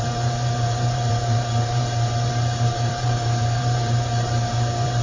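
KOENG KBL-3000 on-car brake disc lathe running, its motor turning the car's brake disc on the hub with a steady hum and a constant whine.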